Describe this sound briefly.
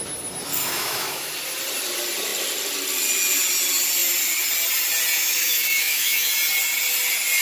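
Brass cold chamber die casting machine working.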